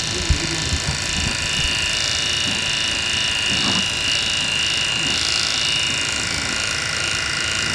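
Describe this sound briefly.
Electric pet clippers with a 2 mm blade running with a steady high-pitched whine, shaving dense felted mats from a Persian cat's coat.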